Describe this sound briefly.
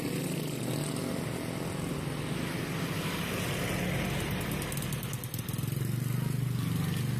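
Street traffic with small motorcycle engines passing.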